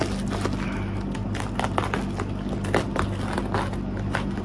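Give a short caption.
Clear plastic wrapping crinkling and crackling as it is pulled off a parcel and scrunched by hand, in irregular crackles.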